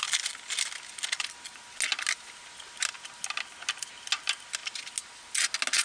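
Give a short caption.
Plastic hair dryer being taken apart by hand.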